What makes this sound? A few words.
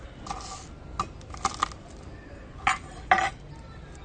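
bird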